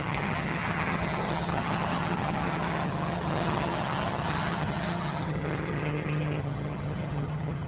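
Steady road traffic and vehicle engine hum. A higher tone joins about five seconds in and cuts off suddenly about a second later.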